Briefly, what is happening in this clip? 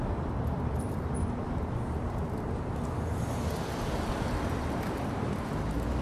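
Steady low rumble of road traffic.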